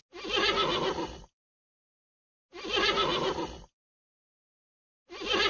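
An animal call: the same roughly one-second cry comes three times, about two and a half seconds apart, with dead silence between, the last running just past the end.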